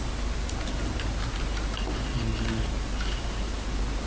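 Computer keyboard and mouse clicking: about a dozen irregular, separate taps, over a steady low hum.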